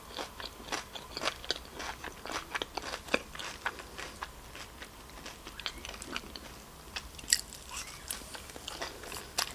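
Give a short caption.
Close-up chewing and crunching of crisp lettuce leaf dipped in creamy sauce: many small, irregular wet crunches and mouth clicks.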